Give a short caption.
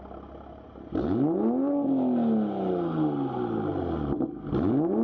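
Toyota GR Supra (A90) exhaust, fitted with an AWE Resonated Touring Edition system and an aftermarket downpipe.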